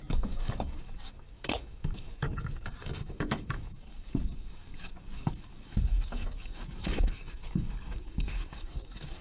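Irregular footsteps, knocks and scuffs of a person moving over wooden attic joists and debris, with handling noise on the handheld camera. The loudest knock comes about seven seconds in.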